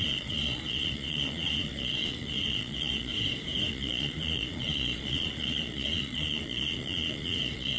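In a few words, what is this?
cricket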